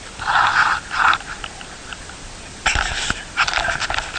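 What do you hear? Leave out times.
Water rushing over a waterproof camera housing as it is hauled up on a fishing line.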